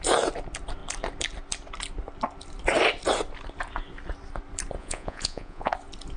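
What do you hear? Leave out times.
Close-miked eating sounds: loud, wet, sticky tearing and biting as glazed food is pulled apart by hand and eaten.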